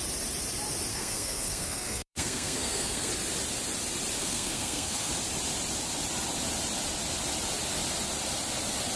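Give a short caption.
Steady rush of a tall waterfall crashing into its rocky plunge pool, an even, unbroken noise.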